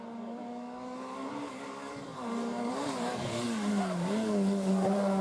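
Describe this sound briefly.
Peugeot 106 rally cars' four-cylinder engines driven hard, revving up and dropping again and again through gear changes and lifts as one car after another passes.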